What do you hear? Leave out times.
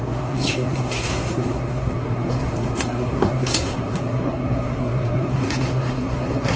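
Foliage stems being handled and stripped.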